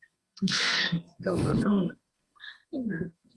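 Two short, loud bursts of a person's voice and breath, about a second and one and a half seconds in, followed by fainter brief vocal sounds, heard over a video-call microphone.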